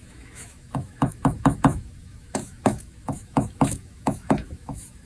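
Eraser rubbing back and forth on drawing paper, removing guidelines from an inked drawing: faint quick strokes, about four a second, starting about a second in.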